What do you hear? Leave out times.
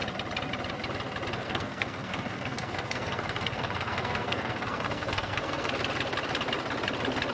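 Diesel farm tractor engine running steadily as it pulls a loaded trailer, with a rapid, even beat of firing strokes.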